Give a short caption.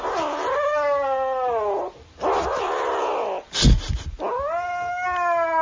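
Kitten yowling in four long, drawn-out calls that sag slightly in pitch.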